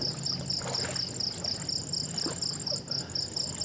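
Crickets chirping in a steady, even rhythm of about four chirps a second, with a fainter unbroken high trill from other insects behind it.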